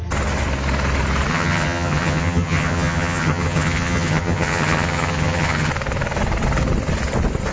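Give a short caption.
Helicopter's turbine engine and rotor running loud as it lifts off and flies away, with a steady high turbine whine over the rotor noise.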